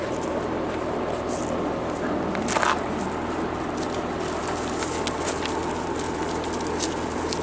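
Australian Shepherd puppies scuffling and tussling on gravel: scattered light patters and scratches over a steady background hiss, with one short, louder sound about two and a half seconds in.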